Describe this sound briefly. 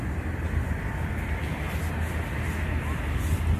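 City street ambience: a steady rumble of traffic with voices of passers-by.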